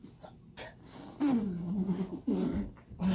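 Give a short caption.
Wordless vocal sounds and breathy exhalations from people wrestling on the floor.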